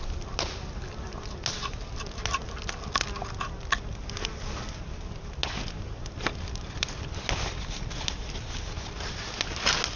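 Knife work on a slab of raw meat laid on split firewood: scattered sharp clicks and knocks at irregular intervals, about half a dozen of them loud, with smaller ticks in between.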